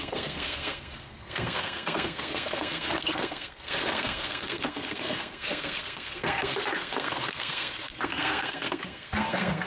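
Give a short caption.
Plastic bags rustling and crinkling while aluminium drink cans and glass bottles clink and knock together as they are handled and sorted, with many short sharp knocks throughout.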